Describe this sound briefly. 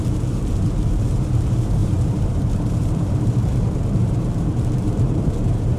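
Cabin noise of a 2024 Volvo XC40 B3, a mild-hybrid petrol four-cylinder, driving on a wet road: a steady low rumble of engine and tyres with a hiss of water spray from the tyres.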